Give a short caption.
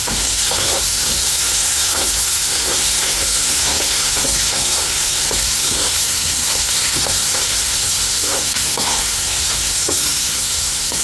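Food sizzling in a hot frying pan while it is stirred.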